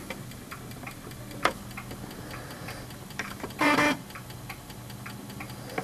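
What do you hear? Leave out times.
Amiga 3.5-inch floppy drive working through a continuous head-calibration read while its head stepper motor is turned by hand to shift the track alignment, with faint ticking throughout.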